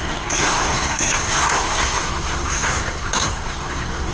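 A metal spatula stirring chicken pieces frying in thick masala in a metal kadai, scraping and knocking against the pan a few times over a low sizzle.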